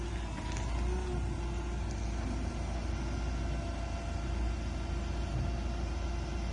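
Propane-fuelled Yale forklift engine running steadily while it draws a heavy load out of a trailer: a constant low hum with faint steady whining tones over it.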